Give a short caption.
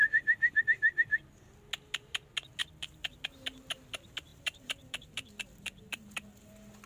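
A bird calling a quick run of about eight short, rising whistled notes.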